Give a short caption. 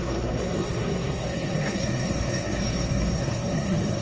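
A small high-wing aircraft's engine and propeller running steadily, heard from inside the cabin while the plane rolls along the ground after landing.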